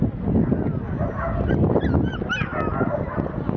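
A dog giving a few short, high-pitched yips about one and a half to two and a half seconds in, over steady crowd chatter.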